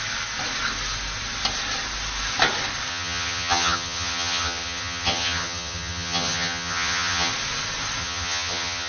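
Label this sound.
frying food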